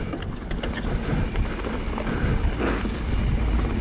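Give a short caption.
Fast mountain bike descent over a rocky trail: wind rushing over the GoPro's microphone, with tyres rumbling over rock and frequent clattering knocks and rattles from the bike.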